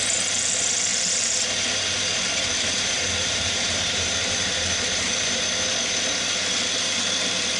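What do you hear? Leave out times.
Cormak ZX 7045 mill's spindle running under load as an end mill cuts a slot in an aluminium bar.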